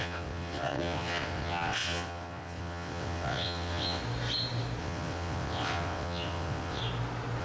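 Plastic airbrush paint bottle being handled and opened over an airbrush, giving a few sharp clicks and taps, over a steady low hum. From about halfway, a series of short high chirps and squeaks comes and goes.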